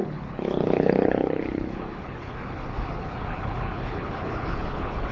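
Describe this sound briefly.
Motorcycle engine accelerating in traffic.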